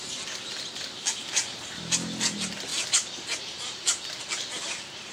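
Nesting roseate spoonbills: a run of sharp clicks and one short, low-pitched call about halfway through, over steady background noise.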